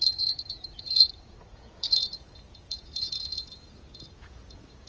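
Small bite-alarm bell on a fishing-rod tip jingling in three short, irregular spells as it is clipped onto the rod by hand.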